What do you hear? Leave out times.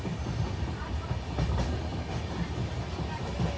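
Moving train: a steady rumble with clacks of the wheels over the rail joints.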